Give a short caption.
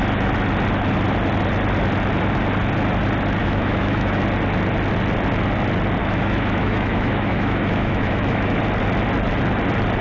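Microlight trike's engine and pusher propeller running at steady cruise power in flight, a loud, even drone that holds one pitch throughout.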